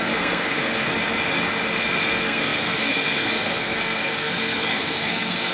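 Metal lathe running with the tool taking a facing cut across a small disc held in the chuck: a steady machine whine over the hiss of the cut.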